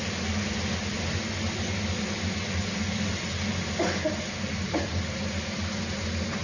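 Ridge gourd pieces frying in hot oil in a metal kadai: a steady sizzling hiss over a low hum. A metal spatula knocks against the pan a few times about three and a half and four and a half seconds in.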